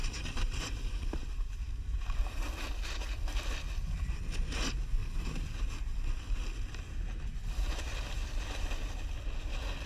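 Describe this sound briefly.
Wind buffeting an action camera's microphone over the hiss and scrape of a snowboard carving across packed snow.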